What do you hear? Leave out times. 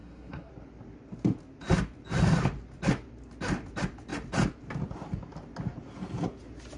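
Irregular knocks, clatter and scraping of a cordless drill working against wooden cabinet framing.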